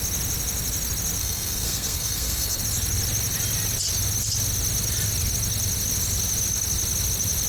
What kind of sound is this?
crickets chirping (with birds and other bugs)
This is a part two to the first version I made. This one has a lot more going on but sounds really awesome! Can't wait to see how you guys use this in your projects.
ambiance, ambience, ambient, birds, bug, bugs, chirp, chirping, cricket, crickets, evening, field-recording, forest, general-noise, insect, insects, nature, night, seagull, summer